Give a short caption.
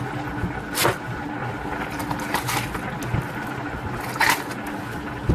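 Kitchen knife cutting through green bell peppers on a countertop: irregular sharp knocks of the blade hitting the counter, with scraping as the peppers are handled, over a steady background hum.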